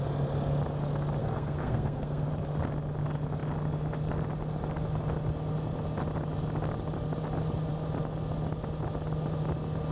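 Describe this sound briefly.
Motorcycle engine running steadily under way, heard from the rider's seat.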